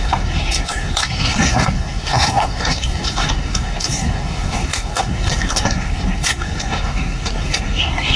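Irregular light clicks and rattles of a wiring harness, plastic connectors and dashboard trim being handled by hand behind a car's dashboard.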